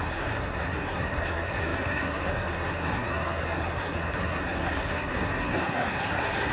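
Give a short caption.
Steady low hum of a train's engine idling at a station platform.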